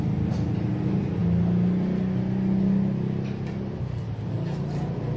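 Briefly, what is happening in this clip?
Motor vehicle engines running close by, swelling and fading several times as they pass, with voices in the background.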